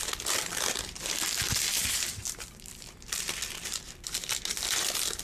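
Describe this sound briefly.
Foil wrappers of 2018 Panini Unparalleled football card packs crinkling and tearing as they are ripped open by hand, in repeated bursts of crackling.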